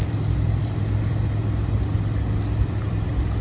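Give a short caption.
A steady, low engine hum.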